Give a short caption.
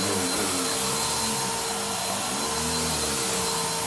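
Upright vacuum cleaner running steadily with a whine as it is pushed over a rug.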